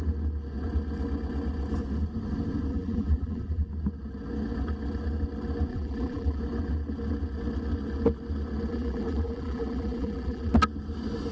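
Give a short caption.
Dune buggy engine running steadily as it drives over sand, heard from on board.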